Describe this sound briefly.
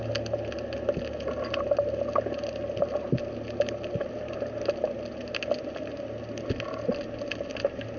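Underwater ambience: a steady faint hum with scattered sharp clicks and crackles.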